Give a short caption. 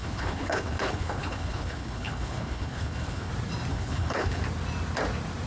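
A handful of sharp, separate clicks and taps of small die-cast toy monster trucks being handled and set on a plastic Hot Wheels track, over a low steady hum.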